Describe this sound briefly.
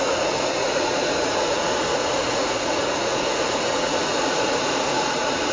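Handheld electric hair dryer running steadily as it dries a wet dog's coat: a constant rushing hiss of air with a faint motor whine.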